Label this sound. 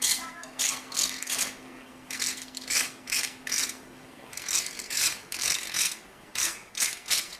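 servo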